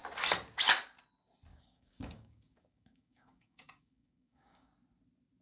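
The charging handle of a 9mm AR-style pistol is pulled back and let go, the bolt going forward to re-cock the hammer: two sharp clacks about half a second apart. Two lighter knocks follow a second or so later, with a few faint ticks of handling as the trigger gauge is hooked on.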